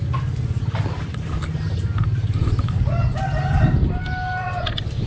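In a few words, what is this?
rooster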